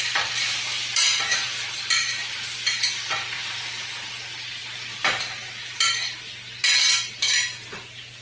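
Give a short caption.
Knocks and clinks of cookware.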